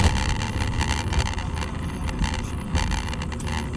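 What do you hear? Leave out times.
Engine and road noise inside a moving car, picked up by a dashboard camera: a steady low drone.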